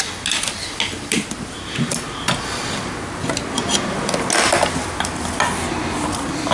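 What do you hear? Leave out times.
A screwdriver prying and scraping at the aluminium rear head of a Denso 10P30-style car A/C compressor, working the head off its alignment pins: scattered metal clicks and scrapes.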